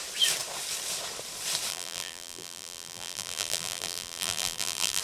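Footsteps crunching through dry fallen leaves dusted with snow, with brush and twigs crackling underfoot in an irregular, faint patter.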